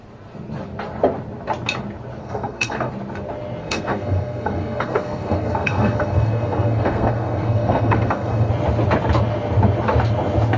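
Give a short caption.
LG Direct Drive 6 kg front-loading washing machine starting a wash tumble after a pause: a low motor hum as the drum turns, the laundry sloshing in sudsy water, and irregular sharp clicks and taps as the load knocks against the drum.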